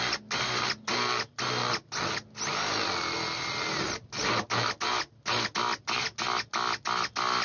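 Power drill with a 1-inch Forstner bit boring into the white plastic base of a Starlink dish, throwing off shavings. The trigger is pulsed in short bursts, about three a second, with one longer run of about a second and a half near the middle.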